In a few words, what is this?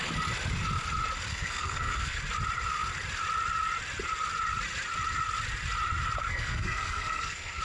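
kayak pedal drive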